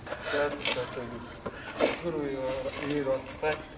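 Speech: two people talking to each other.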